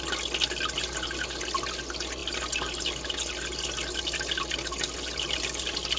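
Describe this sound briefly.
Aquarium air bubbler: a steady stream of bubbles fizzing and splashing at the water surface, with small pops throughout over a low steady hum.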